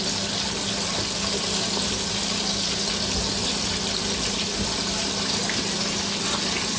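Chicken leg and thigh pieces deep-frying in a pot of hot oil: a steady sizzling hiss.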